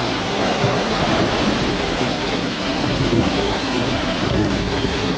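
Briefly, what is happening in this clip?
Hurricane-force wind and wind-driven rain, a steady rushing noise with wind buffeting the microphone.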